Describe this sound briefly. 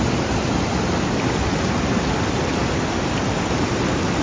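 Steady rush of fast-flowing shallow stream water.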